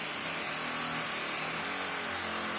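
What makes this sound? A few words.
hammer drill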